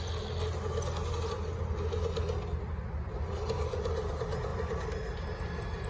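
Radio-controlled rock crawler trucks driving on dirt and rocks: a steady whine from their electric motors and gear drives, with small ticks and crunches from the tyres and chassis.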